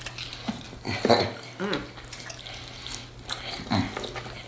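Close-up eating sounds: wet chewing and sucking of meat off hot-wing bones, with a couple of short hums of enjoyment about 1.5 s and 4 s in, over a steady low electrical hum.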